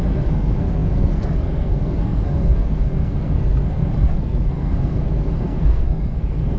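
Steady low rumble inside the cabin of an Airbus A321-211 as it taxis into position on the runway, its CFM56 engines near idle.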